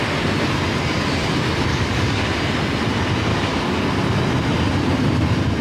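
Electric passenger train's coaches passing close by at speed: a steady rush of wheels on rail.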